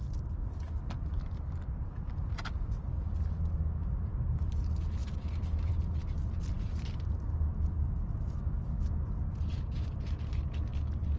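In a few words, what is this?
rumble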